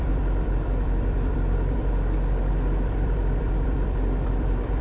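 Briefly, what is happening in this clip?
Narrowboat's inboard diesel engine running steadily under way.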